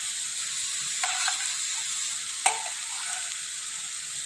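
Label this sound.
frying food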